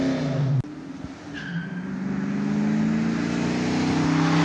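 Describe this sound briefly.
Ford SN95 Mustang GT's V8 accelerating, its pitch rising.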